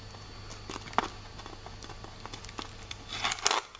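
Masking tape being peeled off a vacuum-formed plastic case and crumpled, a faint crinkling and tearing with a sharp tick about a second in and louder rustles near the end, over a steady low hum.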